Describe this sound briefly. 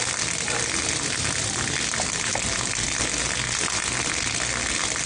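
Steady rain falling on a street: an even hiss dotted with many small drop ticks.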